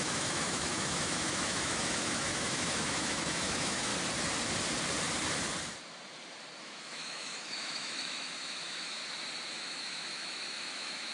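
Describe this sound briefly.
Steady roar of a jet of water gushing from a concrete tunnel outlet into a channel.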